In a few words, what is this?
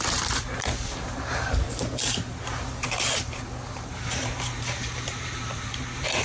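plastic sleeve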